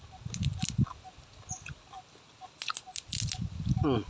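Cracking and crunching of a rice-field crab's shell as it is broken apart by hand: a few sharp cracks about a second in, then a louder burst of cracks near the end.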